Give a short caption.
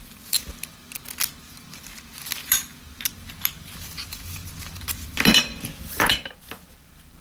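Amazon Basics disc detainer padlock worked with its key: scattered small metallic clicks and scrapes as the key turns the discs.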